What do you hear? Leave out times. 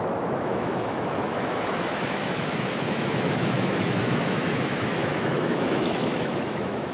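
Ocean surf breaking and washing up a sandy beach.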